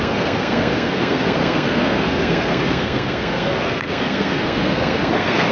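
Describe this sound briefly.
Open city-square ambience: a steady wash of traffic and many people's distant voices.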